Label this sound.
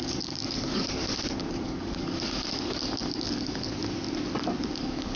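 handling noise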